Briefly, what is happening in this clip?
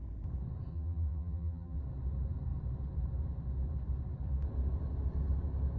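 Bus engine and road noise.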